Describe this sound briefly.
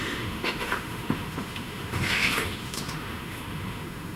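Saucy chicken jalfrezi being spooned onto a ceramic plate: faint wet plops and a few light clicks.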